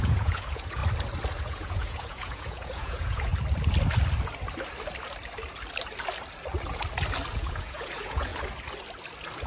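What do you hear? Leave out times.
Wind gusting on the microphone in low rumbles that come and go, over small waves lapping at a lake shore.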